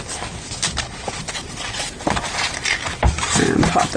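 Soft paper rustling with a few light taps as kraft cardstock journal pages are handled and a postcard is slid into a pocket.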